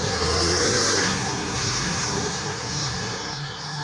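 A motor vehicle's engine passing by, loudest about a second in, with its pitch dropping as it goes, then fading.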